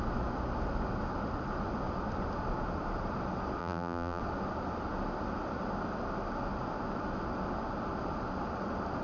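Steady in-cabin car noise, engine and tyres on the road, picked up by a dashcam microphone while driving in traffic.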